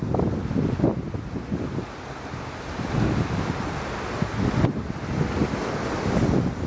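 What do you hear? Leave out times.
Wind buffeting the microphone in uneven, low gusts, over the wash of open sea water.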